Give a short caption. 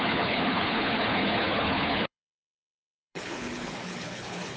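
Small secondary-structure column concrete pump running steadily while fine stone concrete is fed into its hopper.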